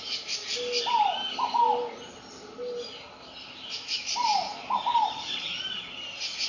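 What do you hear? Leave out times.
A ruddy ground dove and a scaled dove calling together.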